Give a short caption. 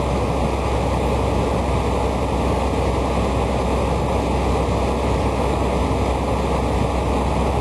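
Heavy farm machinery running steadily: a constant rush with a low drone underneath.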